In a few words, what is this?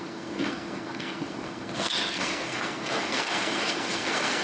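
chip crunching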